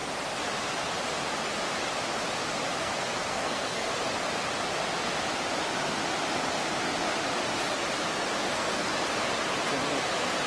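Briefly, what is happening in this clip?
Victoria Falls plunging into its gorge: a steady, even rush of falling water.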